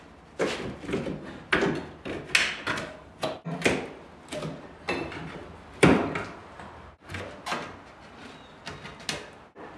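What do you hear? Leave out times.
Flat pry bar levering wooden door casing off the jamb: irregular knocks, taps and creaks of metal on wood as the trim is worked loose.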